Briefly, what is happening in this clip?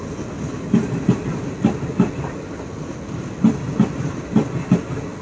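Passenger train wheels running over rail joints.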